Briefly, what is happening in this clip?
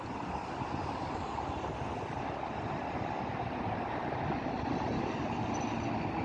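Steady road traffic on a multi-lane highway: a continuous wash of car, bus and motorcycle engines and tyres passing.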